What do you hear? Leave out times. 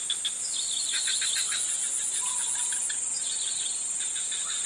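Marsh wildlife chorus: a steady high insect hum.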